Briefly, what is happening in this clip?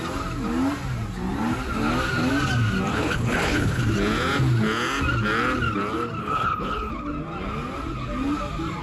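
BMW E30 doing a burnout.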